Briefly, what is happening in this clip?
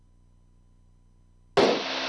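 Cirrus SR22's engine at takeoff power during the takeoff roll, heard only as a faint, steady low hum through the aircraft's intercom audio.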